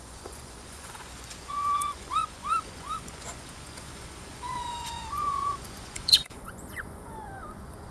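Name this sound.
monkey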